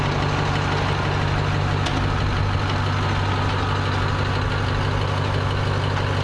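Flatbed tow truck's engine idling: a loud, steady low hum with no change in speed. It starts and stops abruptly with the cuts.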